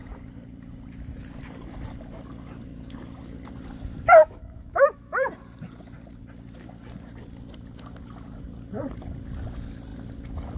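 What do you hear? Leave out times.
Poodle barking in bouts, single barks and quick runs of three or four, some calls bending down in pitch into whines.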